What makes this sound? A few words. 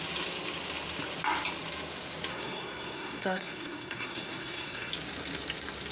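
frying food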